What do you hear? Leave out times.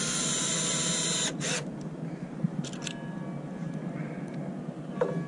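Cordless drill-driver driving screws through metal strap brackets into a plywood form.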